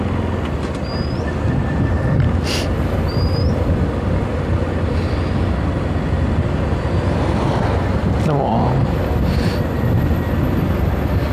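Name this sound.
motorcycle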